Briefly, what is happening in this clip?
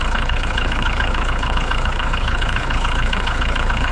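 Case IH Farmall compact tractor's diesel engine idling steadily, running as the donor vehicle for a jump-start through jumper cables.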